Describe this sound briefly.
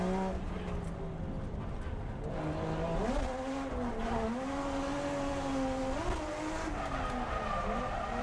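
Toyota Chaser JZX100 drift car's engine revving up and down again and again through the slides, with tyre squeal.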